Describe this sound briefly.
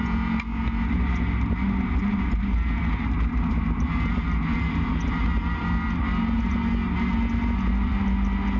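Neon race car's SOHC 2.0-litre four-cylinder engine running hard at racing speed, heard loud from inside the stripped, caged cabin.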